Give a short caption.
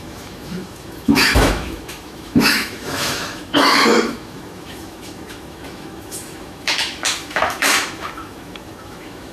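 A black plastic slotted spoon knocking and scraping against a red plastic mixing bowl as stuffing is scooped out and packed into green bell peppers.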